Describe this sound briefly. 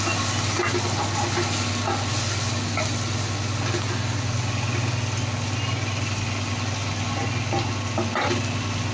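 Chopped tomatoes and onions sizzling in butter and oil in a non-stick kadhai while a wooden spatula stirs them. There are a few light clicks early on.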